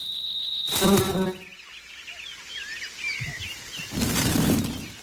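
Soundtrack of insect flight and outdoor ambience: a thin, steady high whine and a short low buzz about a second in, then small birds chirping and a soft rushing sound near the end.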